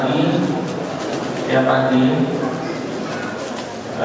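A man's voice through a microphone in drawn-out, held phrases, quieter toward the end.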